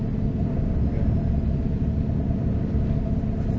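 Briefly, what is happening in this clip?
Interior sound of a MAN NG 313 articulated bus running, its diesel engine giving a steady low drone with a few faint tones above it.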